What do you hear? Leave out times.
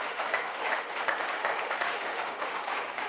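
Audience applauding.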